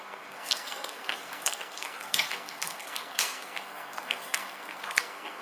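Eating sounds close to the microphone: irregular sharp clicks and clinks, a few a second, over a steady hiss.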